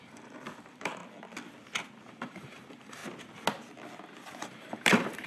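Hands opening a printed cardboard product box: scattered small taps, clicks and scratches of fingers and cardboard, with a louder scrape about five seconds in.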